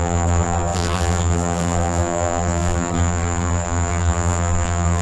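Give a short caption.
Crickets trilling, a single steady high-pitched note that never breaks, over a rustling background with a few light clicks.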